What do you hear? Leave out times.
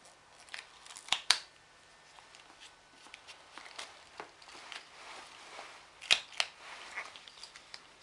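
Adhesive medical tape being handled and cut with scissors.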